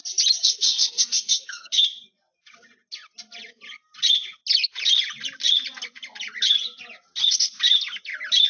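A flock of budgerigars chirping and squawking in rapid, overlapping chatter, with a short lull about two seconds in.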